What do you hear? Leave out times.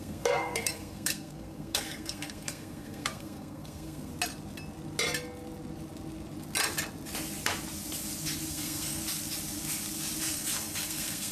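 A metal spatula scraping and clinking against a flat-top griddle and a steel pan as onions fry, with sharp clicks and a few short metallic rings.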